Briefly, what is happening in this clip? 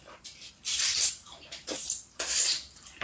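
Close-miked eating sounds from a person eating chicken in pepper soup by hand: irregular wet mouth clicks, lip smacks and chewing.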